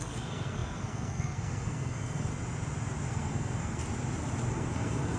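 Steady outdoor background noise: a low rumble with a faint, even high-pitched hiss above it and a few faint clicks. No animal call stands out.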